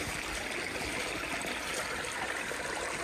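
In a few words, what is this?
stream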